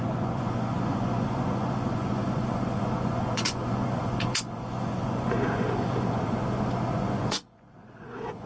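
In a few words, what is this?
air pistol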